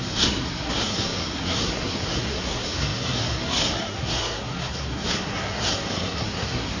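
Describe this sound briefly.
Freight train of hopper wagons hauled by Siemens Vectron electric locomotives rolling past.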